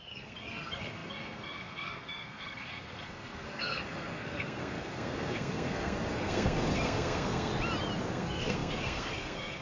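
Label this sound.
seagull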